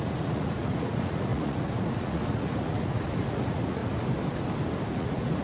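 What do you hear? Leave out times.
Waterfall rushing, a steady, even noise that stays the same throughout with no distinct splashes or changes.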